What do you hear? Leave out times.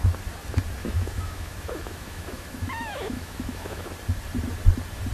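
Cat purring, a low steady rumble, with soft licking noises and a few small thuds.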